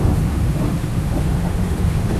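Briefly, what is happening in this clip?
Steady rain with thunder.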